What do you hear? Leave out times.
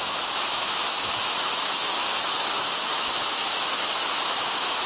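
A waterfall with a 55-metre drop, falling down a rock cliff onto rocks: a loud, steady roar of rushing water with a bright hiss.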